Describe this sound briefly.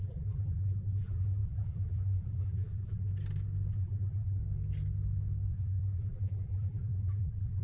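A loud, steady low hum with a few faint clicks scattered through it.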